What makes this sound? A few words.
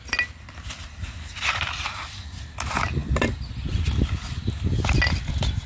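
knife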